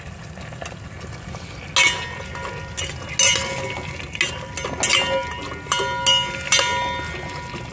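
Metal spoon stirring string beans in a stainless steel pot of simmering broth, clinking against the pot several times from about one and a half seconds in, each strike leaving a short metallic ring. A low steady simmer runs underneath.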